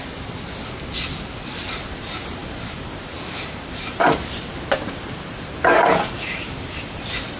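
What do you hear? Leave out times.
Paintbrush brushing a glossy finish onto bare wooden furniture, a faint dry scratching of bristles on wood, with a few short knocks.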